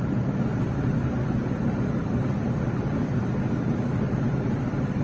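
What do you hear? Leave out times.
Steady low mechanical hum with an even hiss over it.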